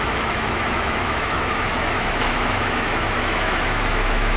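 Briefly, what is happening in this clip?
Scania truck's diesel engine idling steadily.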